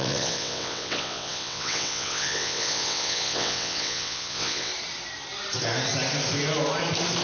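A race announcer's voice in a large hall, over the faint high whine of electric RC short course trucks running on the track. Two sharp knocks sound in the middle, and the voice comes back about five and a half seconds in.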